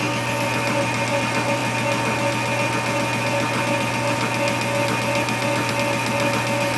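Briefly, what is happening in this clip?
Cisco metal lathe running under power feed, its high-speed steel boring bar taking a cut inside the drive sprocket's bore, an interrupted cut across the old keyway.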